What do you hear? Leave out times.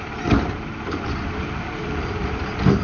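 Garbage truck at work.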